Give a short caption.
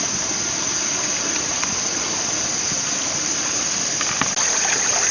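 Steady forest ambience: a continuous high-pitched insect drone over an even hiss of running water, with a few faint scattered clicks.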